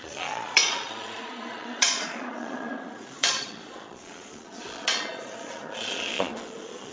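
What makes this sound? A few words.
banging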